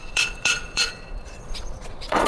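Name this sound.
pot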